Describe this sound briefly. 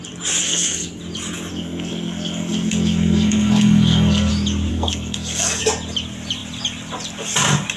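A person eating rice and curry by hand from a steel plate: chewing, lip smacks and fingers mixing food.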